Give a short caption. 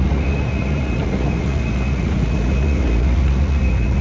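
Kubota SVL90-2 compact track loader's diesel engine working under load as it back-blades topsoil, rising and easing as the machine pushes and reverses, with its backup alarm beeping in a steady high tone for much of the time.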